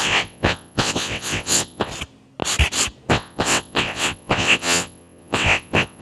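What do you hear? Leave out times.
Chalk writing on a blackboard: runs of short scratchy strokes broken by brief pauses, with sharp taps where the chalk meets the board.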